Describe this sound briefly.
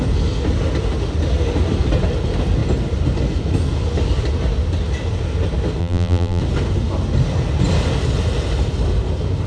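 Freight train passing.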